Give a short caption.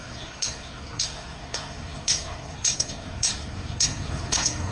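Ratchet wrench clicking in quick runs as the oil drain bolt on a motorcycle engine is tightened back in after draining the oil.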